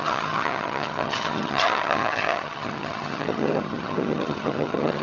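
Hydraulic demolition excavators working into a heap of building wreckage: engine noise under continuous, irregular crunching and clattering of breaking and falling debris.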